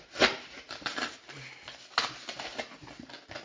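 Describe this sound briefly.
A subwoofer being cut and pried apart by hand to reach its voice coil: irregular scraping with sharp cracks and clicks.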